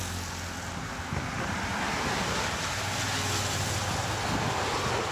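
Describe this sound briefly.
Cars passing by on the road one after another, each one's engine and tyre noise swelling and fading.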